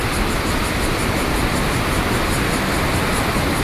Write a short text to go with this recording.
Walking in the park, Various water sounds, Waterwheel, Cicadas sound